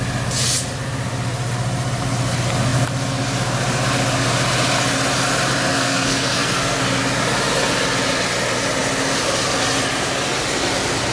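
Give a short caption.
Caltrain EMD F40PH diesel locomotive running with a steady low engine drone.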